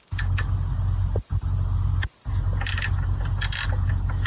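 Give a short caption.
Hand ratchet wrench clicking as a bolt on the engine is turned, a run of short sharp clicks, over a low rumble that cuts in and out abruptly several times.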